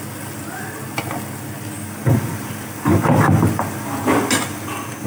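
Metal spatula scraping and knocking against a frying pan as sliced onions and bitter gourd are stirred, over a faint steady sizzle of frying. The stirring strokes come in a quick cluster from about one and a half seconds in.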